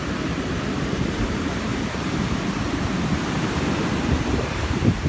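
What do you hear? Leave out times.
Rough hurricane storm surf washing up the beach.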